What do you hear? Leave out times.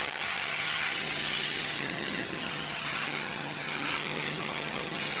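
Pressure washer spraying water onto a pickup truck's paint.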